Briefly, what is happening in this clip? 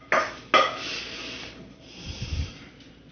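A wooden spatula scraping and knocking against a frying pan as food is scraped out onto a plate.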